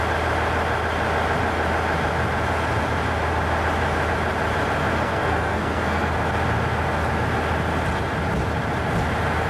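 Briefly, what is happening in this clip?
IGR Iwate Galaxy Railway electric train standing at a station platform: a steady, unchanging low hum from its onboard equipment, heard under the general noise of the platform.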